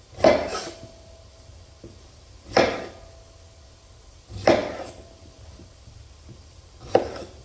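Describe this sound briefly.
Kitchen knife cutting strawberries into quarters against a chopping board.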